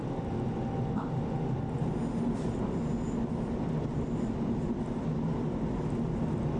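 Train running along the track, a steady loud rumble of wheels on the rails that cuts off suddenly near the end.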